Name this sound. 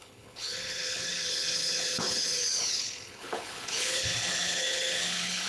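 gear motor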